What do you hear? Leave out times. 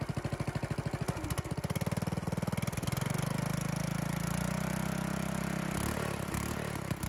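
420cc single-cylinder four-stroke engine running steadily through its stock muffler.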